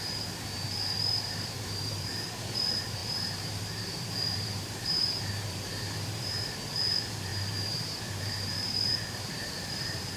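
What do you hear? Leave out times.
Crickets chirping in a chorus at dusk.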